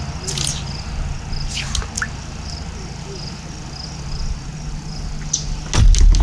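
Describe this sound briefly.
Fly line swishing through the air in a few false casts over a steady low rumble.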